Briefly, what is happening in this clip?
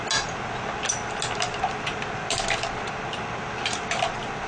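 Metal ladle clinking against a stainless steel pan and mussel shells as mussels and broth are scooped up: a scatter of short, sharp clinks.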